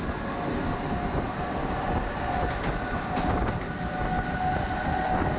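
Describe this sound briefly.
Mumbai suburban electric local train running at speed, heard from its open doorway: a steady rumble of wheels clattering over rail joints.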